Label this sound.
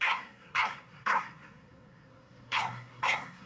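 dog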